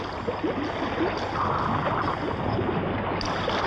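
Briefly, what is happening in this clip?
Water and wind around a sailing ship under sail, a steady rushing noise.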